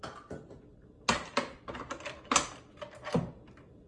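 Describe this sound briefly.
Veggie Bullet electric spiralizer motor running steadily as butternut squash is pushed through.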